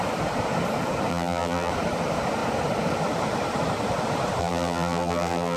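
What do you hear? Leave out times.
The shallow Torysa river rushing over stony riffles and small rapids: a steady, even rush of water.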